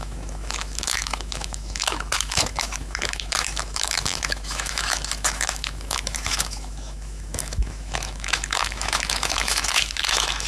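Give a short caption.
Thin plastic wrapper crinkling and crackling as it is peeled off a toy-lollipop ball, in three stretches of rustling with sharp little clicks, separated by short pauses.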